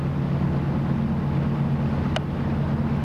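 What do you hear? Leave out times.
Boat engine running steadily while under way, a constant low drone with a rush of wind and water over it.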